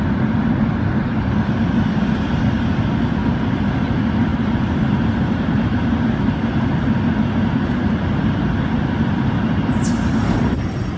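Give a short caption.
Steady in-flight cabin noise of an Airbus A380 at cruise: an even rush of airflow and engines, heaviest in the low range.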